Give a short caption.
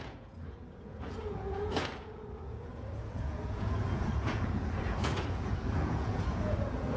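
Ghost train car running along its track: a steady low rumble.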